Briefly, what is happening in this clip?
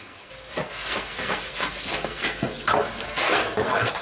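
Boiled rice being drained for pilaf: an aluminium pot is tipped against a stainless-steel colander in a sink, giving a run of clattering metal knocks.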